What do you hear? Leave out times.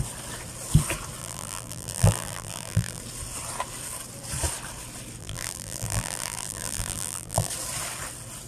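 Plastic-gloved hands mixing sliced pork in soy sauce marinade in a metal bowl: wet squishing of meat and gloves, with irregular soft knocks and clicks as the pieces hit the bowl.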